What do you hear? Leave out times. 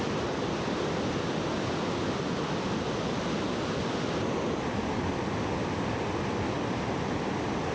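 Steady rushing of large waterfalls plunging into rocky gorges, a dense even noise of falling water. The sound changes abruptly several times as different falls and river stretches follow each other.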